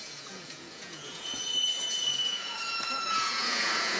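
A high-pitched squeal of several thin tones, gliding slightly downward for about two seconds, followed near the end by a louder rush of noise.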